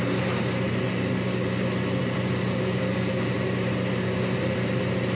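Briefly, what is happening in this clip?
Steady low hum with a faint high whine and a haze of hiss: unchanging background room noise. No separate sound of the hook or yarn stands out.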